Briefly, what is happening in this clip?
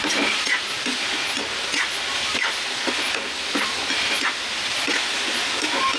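Squid balls frying in hot oil in a wok: a steady sizzle, with frequent sharp clicks and scrapes as a spatula stirs them against the pan.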